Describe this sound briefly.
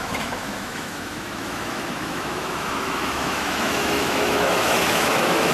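Yamaha Cygnus-X scooter's 125 cc single-cylinder four-stroke engine idling steadily through an HPM aftermarket exhaust.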